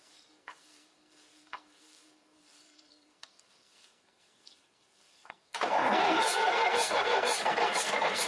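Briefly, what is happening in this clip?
Light metallic clinks of a wrench on the injector fittings of a Perkins diesel.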